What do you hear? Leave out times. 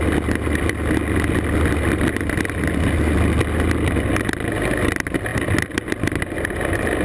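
Classic two-stroke scooter engine running steadily under way, heard from on board, with tyre noise from a loose gravel road mixed in.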